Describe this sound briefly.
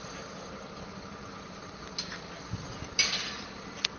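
A steady low background hum, with four short clinks and clatters.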